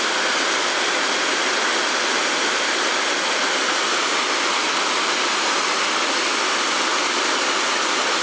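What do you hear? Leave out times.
Small waterfall pouring over mossy rock ledges and splashing into a shallow plunge pool: a steady rush of water, mostly high with little deep rumble.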